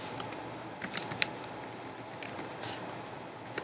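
Typing on a computer keyboard: faint, irregular key clicks in short runs.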